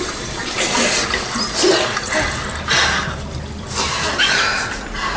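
A girl sobbing with ragged, gasping breaths, about one a second.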